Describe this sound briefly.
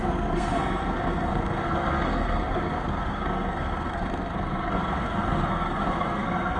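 Steady, loud city street noise with a low rumble, as picked up by a moving bike-mounted camera.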